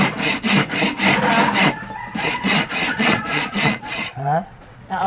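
Hand saw cutting through wood, in quick back-and-forth strokes about three a second, which stop about four seconds in.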